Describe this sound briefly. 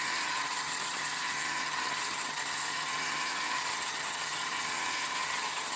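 DeWalt XR quarter-inch hex impact driver hammering loudly and without letup as it drives a large lag bolt into a log through a 24 mm impact socket on an adapter, straining under the heavy load.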